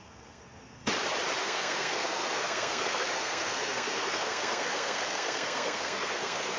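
Steam boiler's pop-off safety valve lifting at its 100-pound set pressure: a sudden, loud hiss of escaping steam starts about half a second in and holds steady.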